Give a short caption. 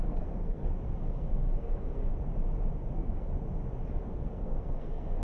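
Steady low drone of a MAN TGX semi truck's diesel engine and tyres, heard from inside the cab while cruising on a motorway.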